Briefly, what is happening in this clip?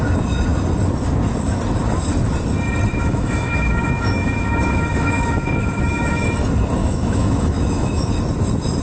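CAF SRV-1 light rail train running along its track: a steady rumble of wheels and running gear.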